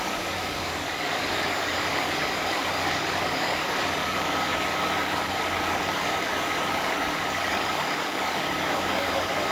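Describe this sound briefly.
Steady flight-deck noise inside a DC-9-14 airliner: rushing air and the hum of its Pratt & Whitney JT8D turbofan engines.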